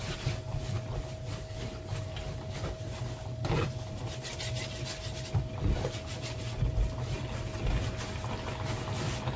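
Hands rolling and shaping soft bread dough on a floured, textured mat: faint, repeated rubbing and brushing strokes.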